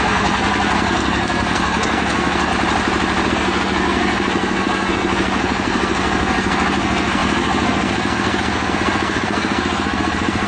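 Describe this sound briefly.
Stationary single-cylinder diesel engine running steadily at a constant speed, turning a multi-V-belt pulley drive.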